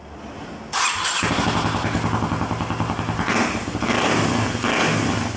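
Kawasaki D-Tracker 250's single-cylinder four-stroke engine with an aftermarket DELTA muffler starting. It cranks briefly, catches about a second in and settles into a steady pulsing idle. The throttle is blipped three times near the end.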